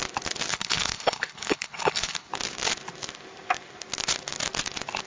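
Blue protective plastic film being peeled off a stainless steel watch bracelet: faint crackling and rustling in short bursts, loudest about three seconds in and again just after four seconds.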